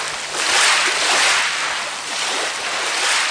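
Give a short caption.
Small waves washing onto a shingle beach.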